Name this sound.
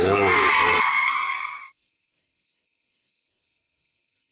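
bullock cart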